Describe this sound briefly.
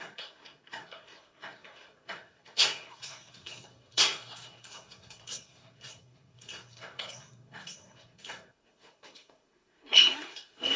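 A shop engine crane hoisting a car engine.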